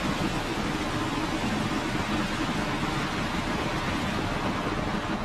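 Falcon 9 rocket engines at liftoff, a loud, steady rushing roar heard through the launch webcast's audio.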